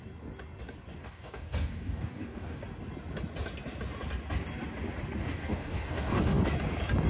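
Diesel-hauled freight train approaching, its locomotive engines and wheel clatter on the rails growing steadily louder, with a jump in level about one and a half seconds in.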